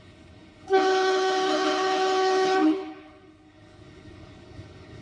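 Diesel locomotive horn, a WDG-3A ALCO, sounding one loud blast of about two seconds with several tones at once, starting about half a second in and dying away quickly. After it the low rumble of the approaching locomotive slowly grows.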